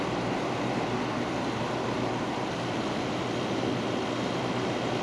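General Electric rooftop RV air conditioner running steadily with its shroud off: the compressor and the condenser fan run together as a constant hum and whoosh, with the compressor settled into normal running after start-up.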